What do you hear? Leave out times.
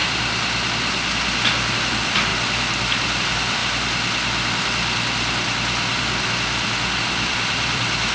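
Engine of heavy tree-service equipment idling steadily with a low hum.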